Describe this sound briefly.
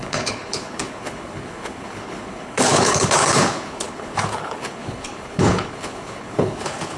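Metal carburetor parts being handled on a towel-covered workbench during reassembly: scattered knocks and clicks, with several short stretches of scraping and rustling.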